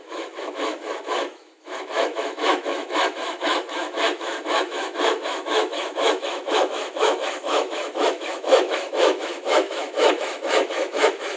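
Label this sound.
handsaw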